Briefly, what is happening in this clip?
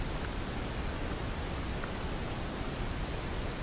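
Crickets trilling steadily in one continuous high-pitched chorus, with a few faint scattered ticks.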